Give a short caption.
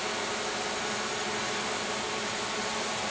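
Several small DJI camera drones hovering in formation, their propellers making a steady buzzing hum with several overlapping pitches.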